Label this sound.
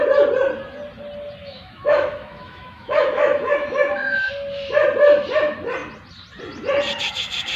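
dog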